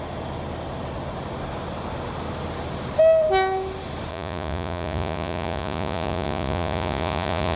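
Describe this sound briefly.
A Class 57 diesel locomotive, with its EMD V12 engine, approaches at the head of an empty rail delivery train, its engine and wheels growing steadily louder as it nears.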